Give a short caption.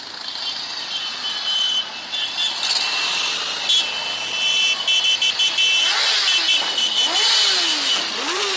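A string of motorcycles riding past one after another, engines running.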